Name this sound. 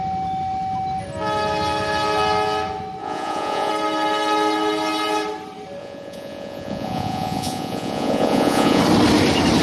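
level crossing alarm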